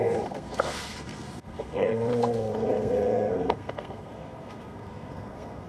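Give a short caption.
Siberian husky howling in long, drawn-out calls with a slightly wavering pitch.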